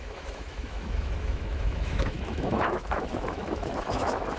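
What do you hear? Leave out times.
Steady low rumble of a fishing boat at sea, with wind on the microphone.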